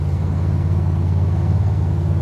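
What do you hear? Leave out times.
John Deere Gator utility vehicle's engine running under throttle as it drives, a steady low drone with some rattling.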